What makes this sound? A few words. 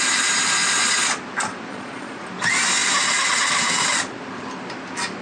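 power drill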